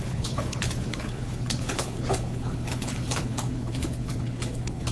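Typing on laptop keyboards: irregular key clicks over a steady low hum.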